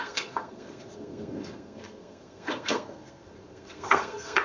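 Sharp metal clicks and knocks from handling a mower's self-propel transmission and its belt pulley while unhooking the drive cable, in three pairs: near the start, about three seconds in, and near the end.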